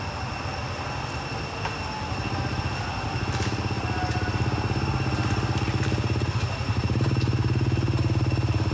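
A small engine running steadily with a fast, low throb that grows louder about six and a half seconds in. A steady high whine sits above it.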